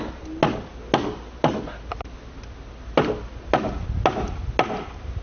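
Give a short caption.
Hand tools striking bamboo.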